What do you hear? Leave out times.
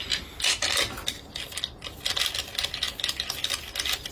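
Clicks and knocks of an ECHO CS-7310SX chainsaw's air filter element being handled and fitted back onto the engine's intake.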